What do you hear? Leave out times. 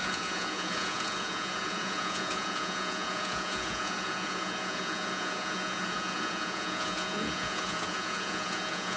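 A kitchen appliance's electric motor running steadily with an even hum, with a few short knocks and the rustle of baking paper being laid in a metal baking tray.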